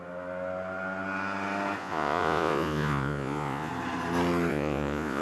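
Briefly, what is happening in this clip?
Yamaha Sniper 150's single-cylinder four-stroke engine under hard acceleration as the motorcycle passes close by.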